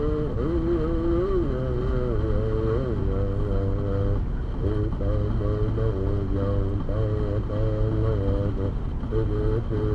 Hopi chanting on the radio, heading north on Route 160 towards Cameron
AZ, USA